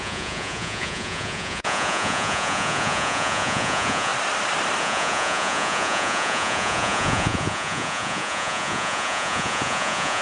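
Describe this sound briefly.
Water falling and splashing steadily from a garden fountain, a spout pouring from a clay jug over rocks into a small pond.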